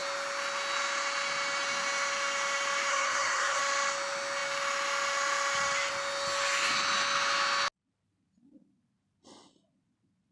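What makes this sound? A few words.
rotary tool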